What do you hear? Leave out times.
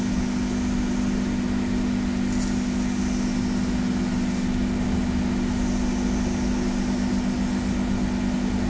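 A steady low electrical-sounding hum, with faint soft brushing now and then as fingertips stroke and trace over the bare skin of a back.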